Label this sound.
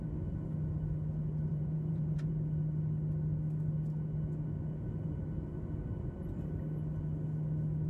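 airliner cabin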